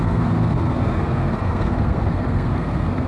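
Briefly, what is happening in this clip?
Road vehicles' engines running in a steady low rumble.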